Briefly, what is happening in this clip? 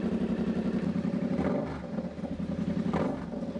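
Yamaha MT-07's CP2 689 cc parallel-twin idling through an Orion full-system exhaust with a sample muffler held on by hand.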